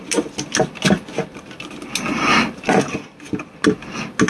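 Small screwdriver turning screws into a model kit's panel: a run of irregular light clicks and ticks as the tip works in the screw heads, with a brief scraping rub about two seconds in.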